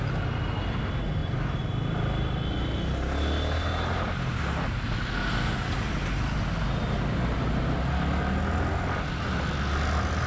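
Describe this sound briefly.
Motorcycle engine running under way in city traffic, its note rising and falling as the rider speeds up and slows.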